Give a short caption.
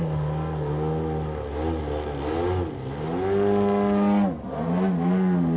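Desert Aircraft DA-120 twin-cylinder two-stroke gasoline engine on a large radio-controlled aerobatic plane, running through canister mufflers, its pitch rising and falling again and again with throttle changes and passes during aerobatics.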